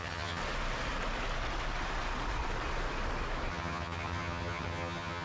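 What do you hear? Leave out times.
Steady rush of a shallow, rocky river flowing over stones.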